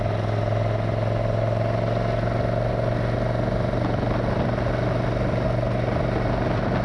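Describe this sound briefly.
Suzuki Intruder 1400's 1360 cc V-twin engine running at a steady cruise, with a rush of wind and road noise.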